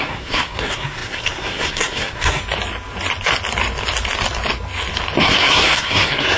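Packaging rustling and crinkling by hand as a shipping package is opened and its wrapping pulled out, in irregular crackles with a denser burst of crinkling about five and a half seconds in.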